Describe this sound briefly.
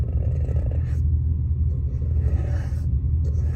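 Fine artist's brush dabbing and stroking paint onto smooth white leather: a series of faint, short, scratchy brush strokes, over a steady low hum.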